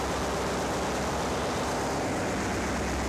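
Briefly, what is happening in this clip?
Loud, steady machinery noise of a ship's engine room, a dense din with a strong deep hum underneath.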